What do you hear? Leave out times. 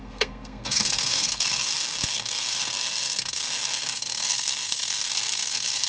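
Electric arc welding on a cracked steel tractor seat bracket.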